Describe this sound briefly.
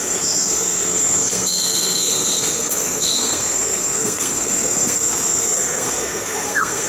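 Steady, high-pitched drone of Amazon rainforest insects.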